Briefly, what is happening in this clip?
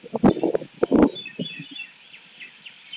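Outdoor ambience with birds chirping, broken by loud, irregular low rustling and knocking sounds in two stretches.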